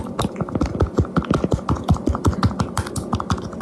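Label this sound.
food squishing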